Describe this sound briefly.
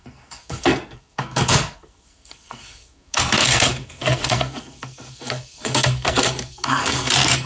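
Small plastic and metal clicks of a Sony SLV-X312 VCR's tape mechanism being handled.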